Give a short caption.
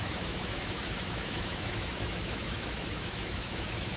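Heavy hurricane rain and wind, a steady dense hiss with low rumbling.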